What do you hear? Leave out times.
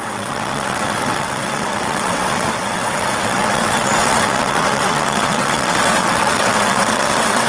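Western Star semi truck's diesel engine running steadily as the truck drives.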